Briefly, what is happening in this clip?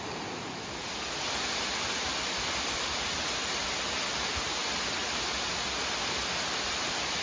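Steady rush of a fast-flowing forest creek running white over rocks.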